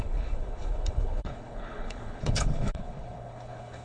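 Low steady electrical hum, with a brief double knock about two and a half seconds in.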